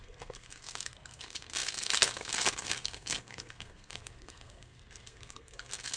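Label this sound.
card pack wrapper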